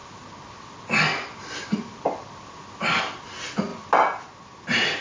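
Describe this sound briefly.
Repeated double kettlebell swings with two 16 kg kettlebells.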